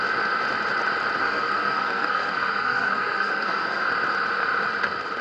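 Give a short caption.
Harley-Davidson motorcycle's V-twin engine running steadily while riding on the road, picked up by a camera mounted on the bike, with road and wind noise.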